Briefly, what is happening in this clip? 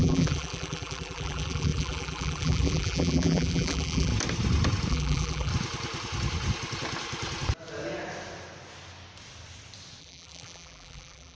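Hero Maestro Edge scooter's small single-cylinder four-stroke engine running and revved up and down in surges while it is being repaired after dying and refusing to start.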